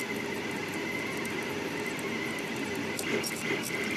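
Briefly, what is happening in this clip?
Delta Rostock 3D printer printing at high speed: its stepper motors whine at shifting pitches as the effector darts back and forth over the part.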